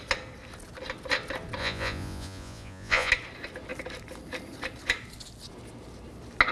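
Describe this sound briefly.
Lug nuts being threaded by hand onto the wheel studs of an alloy wheel: light metallic clinks and rattles.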